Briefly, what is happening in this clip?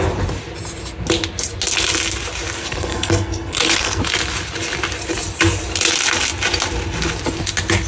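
Gym chalk crumbled and crushed by hand: irregular crunching and crackling of chalk chunks and powder, with sharper, louder crunches scattered through.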